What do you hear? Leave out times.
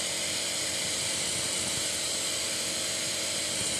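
Vacuum suction rig for engine carbon cleaning running steadily: a continuous machine hum under a loud, even high hiss as carbon-cleaner fluid is drawn through its clear filter canister.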